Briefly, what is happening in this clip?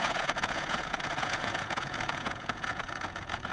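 Model aircraft rolling fast along a tarmac runway.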